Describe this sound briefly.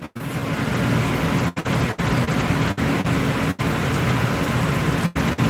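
Steady rushing noise with a faint low hum, broken by several brief dropouts where the sound cuts out for an instant.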